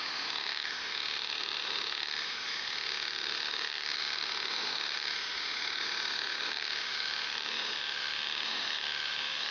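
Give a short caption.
Electric dog clippers buzzing steadily as the blade cuts through a wet West Highland white terrier's coat.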